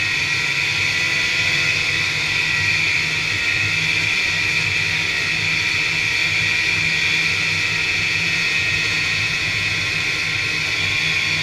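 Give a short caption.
1986 Polaris Indy Trail 488 snowmobile's fan-cooled two-stroke twin running steadily at trail cruising speed, with track and wind noise over the engine.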